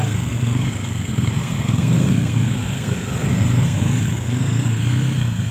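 Bored-up Honda Vario 150 scooter's single-cylinder engine running at idle, a low rumble that swells and eases unevenly.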